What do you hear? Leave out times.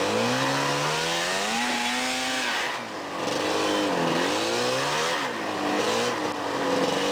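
Fan-cooled two-stroke twin engine of a Yamaha SRV 540 snowmobile under way: running steadily.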